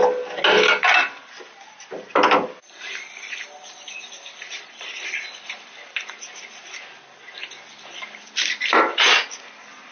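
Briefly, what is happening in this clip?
Scraping and rubbing of metal suspension parts as a front coil-spring strut assembly is worked loose and handled.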